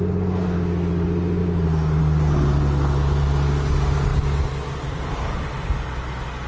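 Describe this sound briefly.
Infiniti G35's 3.5-litre V6 heard from inside the cabin while driving.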